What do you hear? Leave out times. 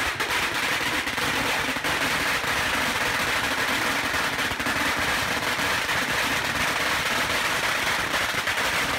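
A long string of firecrackers exploding in a loud, dense, unbroken barrage of rapid bangs.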